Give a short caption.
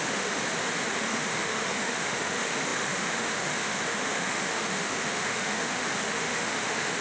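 Water pouring over a river dam's curved spillway: a steady, even rush.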